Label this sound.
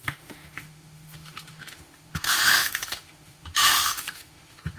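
tape runner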